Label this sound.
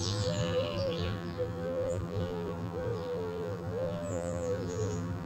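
birds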